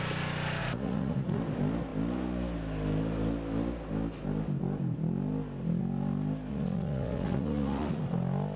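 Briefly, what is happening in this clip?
Polaris RZR XP 900 side-by-side's twin-cylinder engine under hard throttle while crawling up rock ledges.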